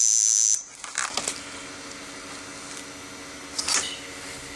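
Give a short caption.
Vulcain Alarm mechanical wrist alarm watch with an AS 1930 movement ringing: its alarm hammer makes a steady, even buzz, with a few clicks from the watch being handled.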